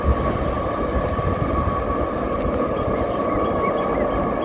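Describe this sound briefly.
CSX freight train running on the rails.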